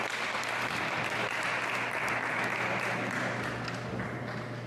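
Audience applause, the clapping gradually thinning and fading away towards the end.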